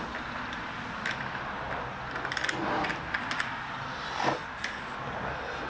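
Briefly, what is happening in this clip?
Small metal parts clicking and scraping against an aluminium track-saw rail as grub screws and a connector piece are fitted into its channel, a few separate clicks over a steady background noise.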